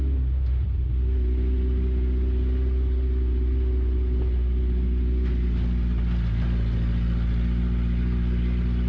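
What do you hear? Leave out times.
A four-cylinder dirt-track race car's engine heard from inside the cockpit.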